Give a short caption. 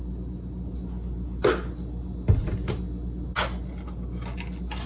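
Light clicks and knocks of small hard objects being handled.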